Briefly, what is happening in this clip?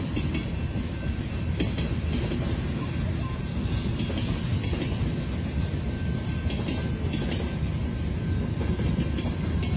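CN mixed freight train rolling past a grade crossing, a steady low rumble of the cars moving over the rails.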